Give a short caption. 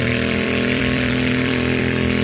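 Engine of a modified garden pulling tractor with open exhaust stacks, running steadily at a nearly constant speed with only slight dips in pitch.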